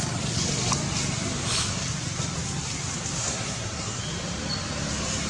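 A steady low rumble with a hiss above it, as of wind on the microphone or a motor running, and a few faint ticks.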